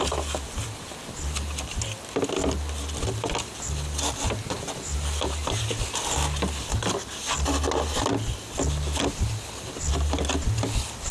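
A new round paper air filter element being handled and pushed into its plastic airbox. Irregular clicks and knocks of plastic against plastic, with rustling in between.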